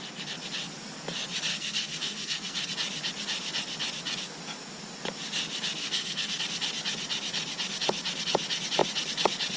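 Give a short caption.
Fire plow: a wooden stick rubbed rapidly back and forth along a groove in a dry wooden base, a fast rhythmic scraping rasp with occasional sharp clicks.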